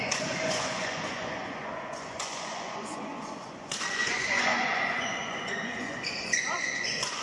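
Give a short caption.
Badminton rally in a large hall: repeated sharp racket strikes on the shuttlecock, players' shoes squeaking and stamping on the court mat, and voices, all echoing.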